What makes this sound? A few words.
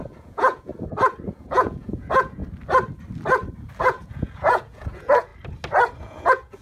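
dog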